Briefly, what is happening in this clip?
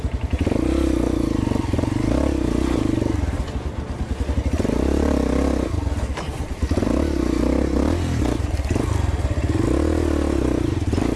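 Off-road dirt bike engine running at low speed.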